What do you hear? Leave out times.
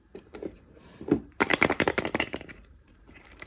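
Hands tearing open and crinkling plastic toy packaging.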